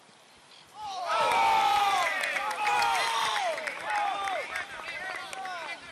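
A group of people shouting and cheering as a goal goes in. The cheer breaks out suddenly about half a second in, is loudest over the next two seconds, and then trails off into scattered shouts.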